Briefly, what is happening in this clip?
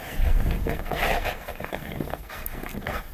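Cut potato pieces being tossed by hand in a plastic bowl: soft, irregular rustling and knocking as the pieces shift against each other and the bowl.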